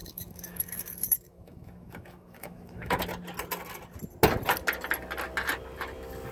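Keys jangling and scraping as a key is worked in the trunk lock of a 1988 Lincoln Town Car, then a sharp clunk about four seconds in as the latch lets go and the trunk lid opens, followed by a steady hum.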